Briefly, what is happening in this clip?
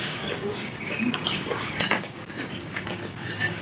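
Eating sounds: fingers working rice on plates, chewing, and scattered small clicks of plates and tableware.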